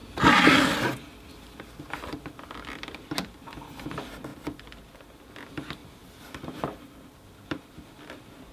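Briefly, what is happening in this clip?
A hand tool rubbing and pressing over damp, wet-molded leather, with quiet scraping and scattered sharp clicks.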